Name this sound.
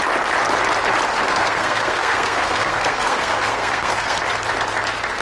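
applause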